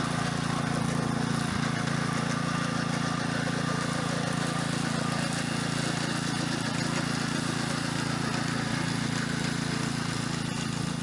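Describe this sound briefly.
VARI DSK-316.1PSVN walk-behind tractor with a Samson-56 drum mower running steadily as it cuts tall grass, with a continuous engine hum and the whirr of the spinning cutter drum. It grows slightly fainter as the mower moves away.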